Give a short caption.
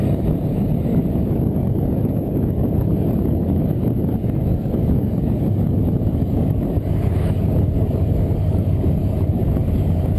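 Motorcycle riding at steady road speed, heard from on the bike itself: a loud, even engine drone mixed with road and wind noise, with no sharp revving or gear changes.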